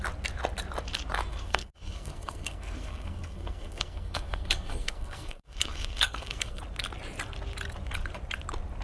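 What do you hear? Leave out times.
Close-up eating sounds of a man biting and chewing chicken meat off the bone, with many short clicks and smacks.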